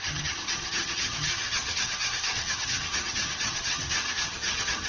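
Peeled raw potato scraped up and down on the finest holes of a metal box grater, a rasping scrape repeated in quick, even strokes.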